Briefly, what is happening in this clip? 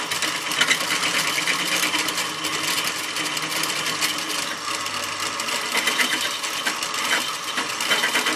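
Drill press running and its bit boring into a clamped steel piece as the feed lever is pulled down.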